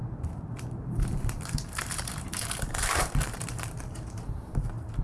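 A foil trading-card pack wrapper crinkling as it is handled and torn open, with a louder burst of crinkling about three seconds in.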